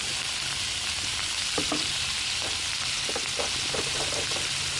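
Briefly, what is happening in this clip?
Morel mushrooms, onions and ramps sizzling in melted butter in a cast iron skillet: a steady frying hiss with scattered small pops.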